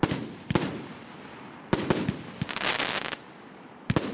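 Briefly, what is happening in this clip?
A 36-shot, 1.25-inch consumer firework cake firing.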